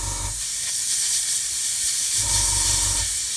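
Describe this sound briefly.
Airbrush spraying paint with a steady hiss as an edge of the camouflage is sharpened.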